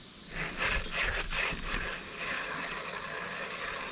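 Steady high-pitched drone of insects, with a short run of scratchy noises about a second in.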